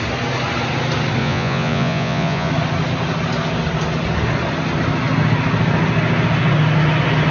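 A DCC sound-fitted OO gauge model train running, its sound decoder giving a steady engine drone. Near the end the horn sounds once for just under a second.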